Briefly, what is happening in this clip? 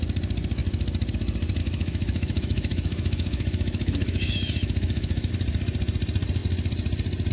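A small engine running steadily at an even speed, a low drone with a fine rapid pulse.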